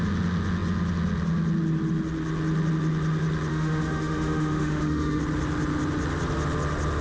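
Rotax 582 two-stroke engine and pusher propeller of a homebuilt gyroplane running steadily in flight, a loud, even drone with a small change in pitch about two seconds in.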